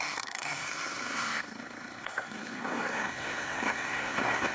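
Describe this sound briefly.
Off-road motorcycle engine revving up and down as the bike rides a dirt track, with wind on the microphone. The sound cuts out briefly several times.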